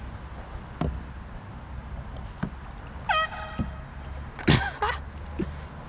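Low rumble of wind and water around a fishing kayak, with a few light knocks. About halfway through come two short pitched calls, the first a clear tone with a sharp upward start.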